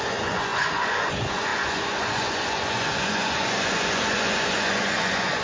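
Small Bauer shop vac running in blower (exhaust) mode, a steady motor whine under a loud rush of air. Its hose is forcing leftover water out of a hot tub's pump and jet plumbing so it cannot freeze over the winter.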